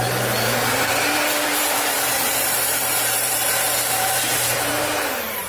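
Electric miter saw cutting a pallet-wood board. The motor's whine climbs to speed in the first second, runs steadily through the cut, and winds down near the end.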